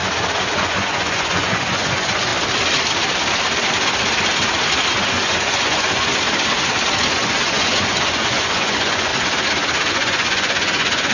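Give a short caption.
Track-mounted rock jaw crusher plant running under load: a loud, steady, dense clatter of rock tumbling over steel and breaking.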